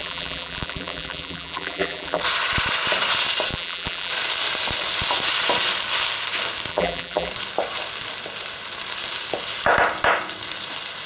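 Curry paste sizzling in hot oil in a stainless steel wok, stirred with a wooden spoon, with scattered light taps and clicks. The sizzle gets louder about two and a half seconds in and eases off again a few seconds later.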